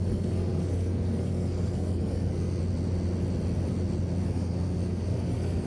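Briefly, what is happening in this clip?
A car driving at highway speed through a sandstorm, heard from inside the cabin: a steady, loud, low drone of engine, tyre and wind noise with no breaks.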